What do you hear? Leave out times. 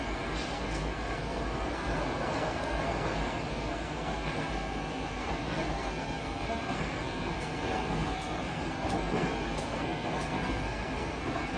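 Steady running noise inside a Yokohama Blue Line 3000S subway car: wheels rumbling on the rails, with a faint steady whine from its Mitsubishi IGBT-VVVF traction drive and a few brief clicks.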